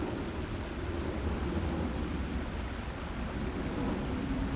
Xiafu, Linkou Dist. - Water sound
Stream, birds
Sony PCM D50